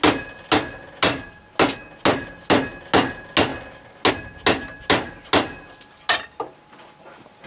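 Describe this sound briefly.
Hand hammer blows on a red-hot steel bar over a cone-shaped anvil tool clamped in a bench vise, forging a door hinge strap.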